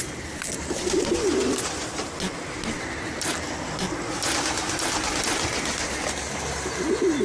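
Feral rock pigeons cooing: a call at the start, another about a second in and another near the end, over the steady noise of passing car traffic.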